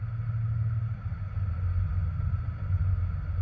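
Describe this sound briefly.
Jeep TJ engine running steadily at low speed while crawling over rocks, a low rumble that swells a little now and then, with a faint steady high whine above it.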